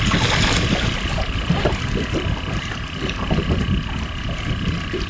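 Wind buffeting the microphone in a steady low rumble, with scattered faint clicks and small splashes from a hooked speckled trout being reeled to the boat.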